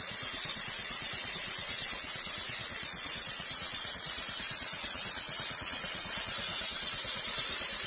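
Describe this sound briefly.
Petrol-engined weed brush machine running steadily, its spinning brush scraping along concrete paving stones to clear weeds from the joints. The engine drone sits under a constant loud hiss from the brush on the stone.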